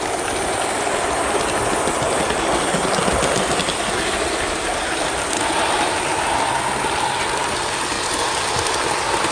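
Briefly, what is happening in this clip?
Gauge one live-steam model of a Bulleid West Country class pacific, No. 34009, running with its train of coaches, steam and wheels clattering on the rails.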